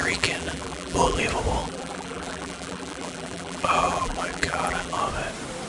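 A steady rush of water pouring out of a freshly unclogged culvert pipe, under hushed, whispery voices that come and go three times.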